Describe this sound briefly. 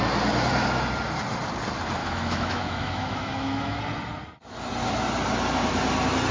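Heavy trucks driving past at close range, their diesel engines running under load with tyre and road noise and a steady hum of traffic.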